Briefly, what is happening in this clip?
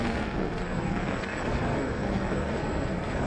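Onboard sound of an 800mm foam RC Corsair in flight: its motor and propeller running under loud wind rush.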